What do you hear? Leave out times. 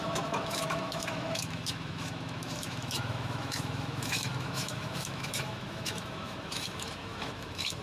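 Metal scissors snipping through crisp fried batagor in a plastic takeaway box.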